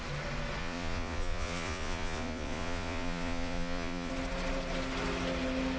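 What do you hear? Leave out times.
Mitsubishi Fuso diesel truck engine pulling steadily under load as the truck climbs a steep ramp, heard from inside the cab with a deep rumble.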